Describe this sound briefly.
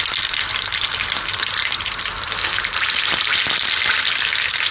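Battered chillies deep-frying in hot oil in a small pan.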